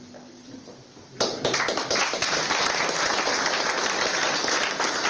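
Audience applauding, breaking out suddenly a little under one and a half seconds in and going on as steady, dense clapping.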